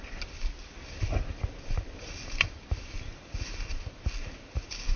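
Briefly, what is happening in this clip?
Footsteps crunching through dry corn stubble.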